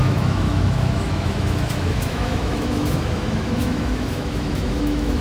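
City street traffic noise: a steady low rumble of passing vehicles, with a few faint ticks on top.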